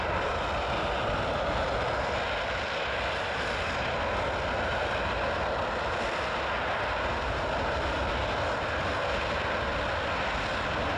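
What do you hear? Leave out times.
Royal Australian Air Force C-17A Globemaster III's four Pratt & Whitney F117 turbofan engines running loud and steady as it taxis past close by. A faint whine drifts slightly in pitch within the jet noise.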